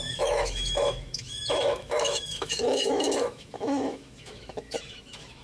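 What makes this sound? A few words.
rooster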